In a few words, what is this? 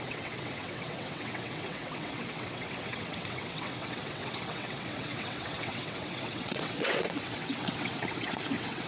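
horse hooves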